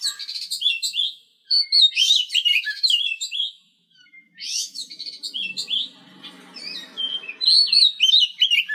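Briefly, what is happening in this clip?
Oriental magpie robin singing.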